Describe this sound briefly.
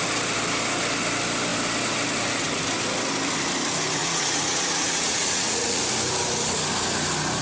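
Small engine of an all-terrain vehicle running steadily as it works through deep snow, its pitch shifting up and down a little.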